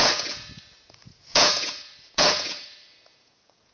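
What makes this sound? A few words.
handgun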